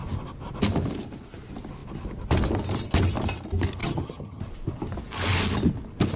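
Cardboard box being pulled open and handled: flaps rustling and scraping, with a string of sharp knocks and rattles as the box and the steel hydraulic lines inside are moved. The rustling is loudest about five seconds in.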